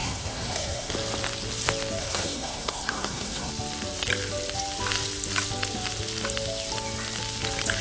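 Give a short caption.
Food frying in hot oil in a miniature pan.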